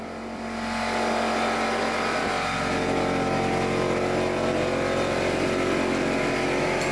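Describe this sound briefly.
Pneumatic framing nailer firing several sharp shots into a wood beam.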